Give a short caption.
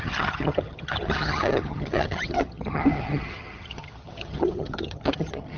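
Water splashing and sloshing as a snapper is brought to the landing net and scooped up beside a jet ski, with scattered knocks and clicks of handling.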